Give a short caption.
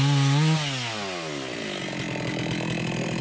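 Two-stroke chainsaw running near idle, revved up and back down several times.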